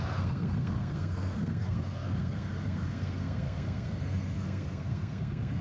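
Jet engines of a TAP Portugal Airbus A320-family airliner at takeoff power: a steady, loud, deep rumble with a hiss over it.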